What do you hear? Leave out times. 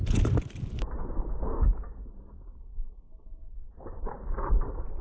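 Mountain bike descending a loose gravel road at speed: tyres crunching over stones and the bike rattling over bumps, with wind rumbling on the camera microphone.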